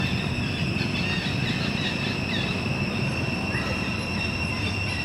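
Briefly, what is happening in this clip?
Steady, unbroken high-pitched insect drone of outdoor forest ambience.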